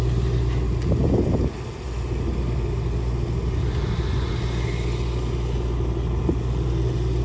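Car ferry's engines running steadily with a low rumble and hum, holding the ship against the berth after docking, with propeller wash churning the water. A brief louder noise comes about one and a half seconds in.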